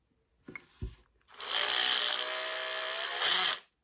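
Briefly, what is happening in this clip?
Repaired cordless drill's brushed electric motor run in short trigger pulls.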